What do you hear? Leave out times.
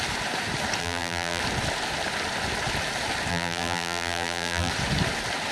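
Thick stream of water gushing from a concrete tank and splashing down onto a person bathing beneath it: a steady, continuous rush of falling water.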